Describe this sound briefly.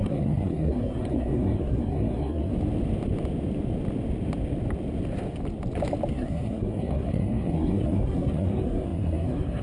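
Wind rushing over the camera microphone and tyres rumbling on a dirt trail as a mountain bike descends at speed.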